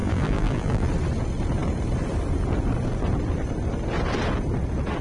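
Heavy wind buffeting the microphone of a phone on a moving motorcycle, over the low rumble of the bike and its tyres on the road, with a brief hiss about four seconds in.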